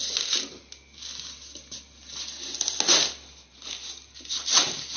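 Folded inflatable boat's stiff fabric crinkling and rustling against a cardboard box as it is lifted and dragged out, in several noisy bursts, the loudest about three seconds in and again near the end.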